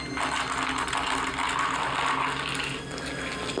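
Small plastic math blocks rattling and clicking together as a handful is gathered up, a dense clatter lasting about two and a half seconds.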